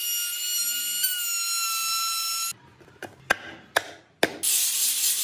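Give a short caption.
Handheld trim router running with a steady high whine while cutting a wooden recess. It stops, and four sharp knocks follow as a wooden panel is tapped into place.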